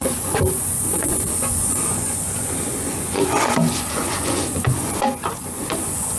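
Heavy wooden timber knocking and bumping against the frame as a knee brace is handled and set in place: a string of irregular knocks, the loudest about five seconds in. A steady high hiss runs underneath.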